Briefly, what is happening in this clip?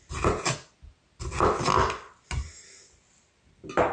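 Chef's knife halving grape tomatoes on a wooden cutting board.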